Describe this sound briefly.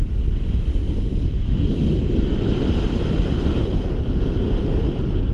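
Airflow buffeting the microphone of a paraglider in flight: a steady, loud, gusty wind rumble with no breaks.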